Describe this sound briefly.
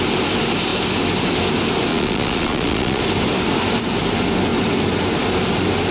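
Plastic hollow corrugated sheet extrusion line running: a steady, continuous machine drone with a thin high whine held on one pitch, and a few faint ticks.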